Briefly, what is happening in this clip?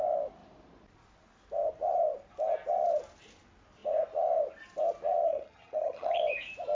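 Spotted dove giving its rapid 'gù' cooing.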